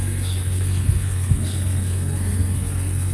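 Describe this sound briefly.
Outdoor ambience: a steady high insect drone over a low steady hum.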